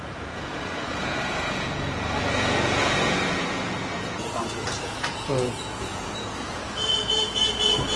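A road vehicle passing: a broad noise that swells to a peak about two and a half seconds in and then fades, with people's voices in the background.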